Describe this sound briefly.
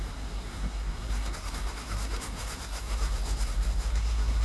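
Graphite pencil shading on diary paper.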